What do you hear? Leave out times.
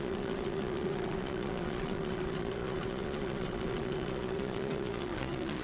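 New Holland 4040F vineyard tractor running with its Colombardo single-blade hedge trimmer driven, a steady machine whine over the engine.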